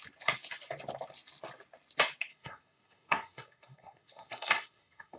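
Trading-card pack wrappers faintly crinkling and tearing as packs are ripped open by hand, in scattered short crackles with a few sharper rips.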